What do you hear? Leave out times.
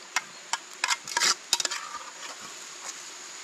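Insects droning steadily in a thin, high, unbroken tone.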